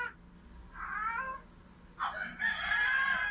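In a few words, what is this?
rooster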